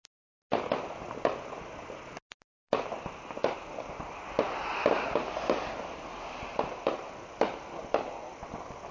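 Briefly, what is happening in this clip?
Fireworks display.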